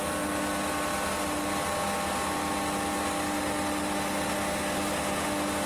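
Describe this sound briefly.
Vacuum excavation truck's engine and suction blower running, a steady droning whine.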